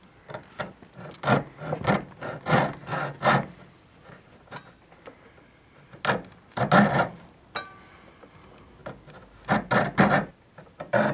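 Coping saw cutting through a small wooden dowel, trimming about an eighth of an inch off an atlatl spur. It rasps in three runs of quick back-and-forth strokes, with pauses of about two seconds between the runs.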